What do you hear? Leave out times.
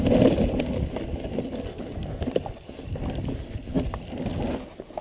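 Mountain bike riding down a rooty dirt trail: tyres rolling and the bike rattling, with frequent knocks as it goes over roots and bumps.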